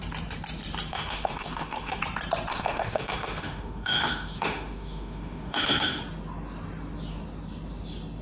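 A metal spoon clinking rapidly against a ceramic bowl of beaten egg, about eight light strikes a second for some three seconds, as a vegetable ball is turned in the egg. A few single ringing taps of the spoon on the bowl follow.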